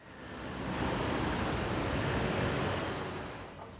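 Steady rushing street-traffic noise that fades in over the first second and fades out toward the end.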